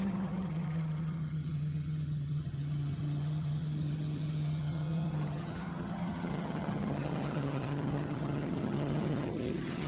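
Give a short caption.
Honda CBR1000 sport bike's inline-four engine running under way.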